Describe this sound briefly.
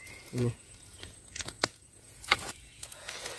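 Scattered sharp clicks and crackles as sticks of a small wood fire and chicken feet skewered on them are shifted over the embers.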